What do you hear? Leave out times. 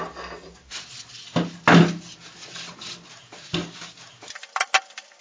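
Heavy rusty cast-iron parts of an old post vise knocking and clanking against each other and a wooden workbench as the vise is taken apart, in irregular clusters of sharp metallic knocks.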